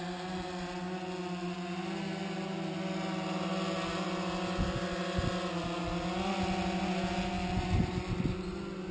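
DJI Phantom 3 Advanced quadcopter's four propellers buzzing steadily in flight. The pitch wavers around the middle as it manoeuvres, then the buzz fades near the end as it flies away. A few low thumps sit in the middle.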